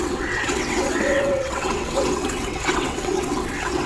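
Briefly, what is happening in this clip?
Milk squirting in streams into a steel bucket as a cow is hand-milked, a steady pulsing splash.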